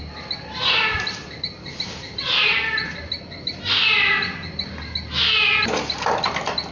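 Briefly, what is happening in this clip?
An animal calling over and over.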